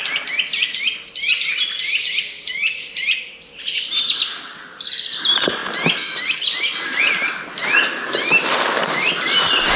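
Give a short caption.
Several songbirds singing and calling.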